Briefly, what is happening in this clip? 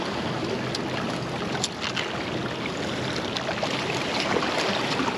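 Waves washing and splashing against the jetty rocks, with wind buffeting the microphone, a steady rushing noise throughout.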